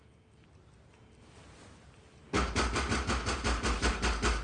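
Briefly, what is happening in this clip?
Knocking on a door.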